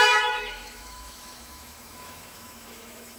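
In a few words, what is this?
car horn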